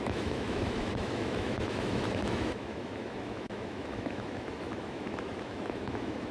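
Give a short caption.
Rain and rushing floodwater: a steady hiss with scattered sharp drop-like ticks.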